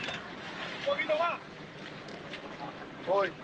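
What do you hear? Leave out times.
Yamaha outboard on a center-console boat running in gear and churning up water as the boat is power-loaded onto its trailer.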